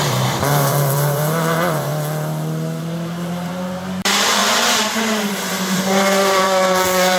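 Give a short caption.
Rally car engines accelerating hard past the camera one after another, the pitch climbing and dropping back with each gear change. The sound jumps abruptly several times where clips are cut together.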